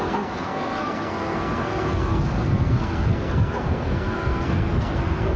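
Diesel engines of heavy earthmoving machinery (loaders and an excavator) running, a continuous rumble that grows stronger about one and a half seconds in, with wind on the microphone and faint distant voices.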